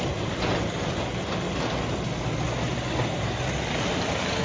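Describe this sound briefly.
Bobcat T590 tracked skid steer's diesel engine running steadily while the machine drives and turns.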